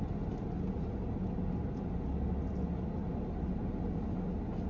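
Steady low rumble inside a car cabin, from the parked car running at idle.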